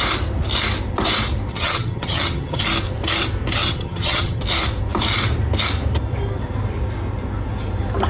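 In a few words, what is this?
spoon scraping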